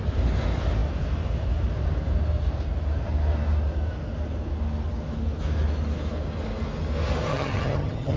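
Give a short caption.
Norfolk Southern diesel locomotive easing slowly past at close range.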